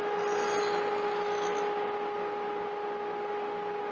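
Table saw with a stacked dado set spinning, a steady hum with a higher tone above it, faint in the mix.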